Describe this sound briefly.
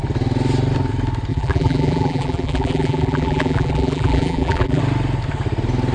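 Honda Fourtrax Rancher ATV's single-cylinder four-stroke engine running steadily as the quad is ridden over rough forest ground. Small knocks and rattles from the bumps are heard under it.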